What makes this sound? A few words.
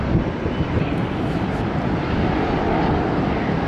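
aircraft engine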